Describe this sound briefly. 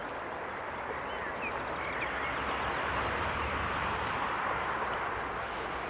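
Outdoor woodland ambience: a steady background hiss with faint, scattered bird calls.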